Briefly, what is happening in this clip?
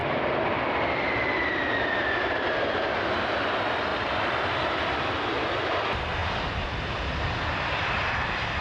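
Boeing 747-400 freighter's four jet engines running as it touches down and rolls out along the runway.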